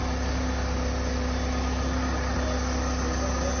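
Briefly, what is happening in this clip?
Engine of a truck-mounted aerial work platform running steadily, driving the boom's hydraulics as the basket is raised.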